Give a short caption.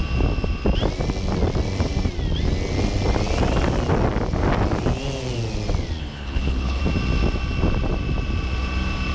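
DJI Phantom 2 quadcopter's electric motors and propellers heard from its own gimbal camera.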